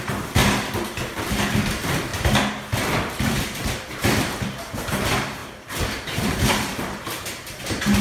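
Mini basketballs hitting the backboard and rims of a Pop-A-Shot arcade hoop game in quick succession, a thud or clang about once a second.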